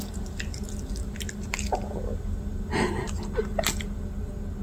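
A Maltipoo chewing a sweet potato treat: faint, scattered clicks and smacks of chewing, a little louder near the end.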